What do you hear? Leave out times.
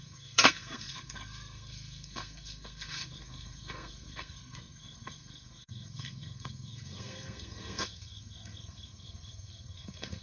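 Crickets chirping in a steady, fast-pulsing trill over a low steady hum.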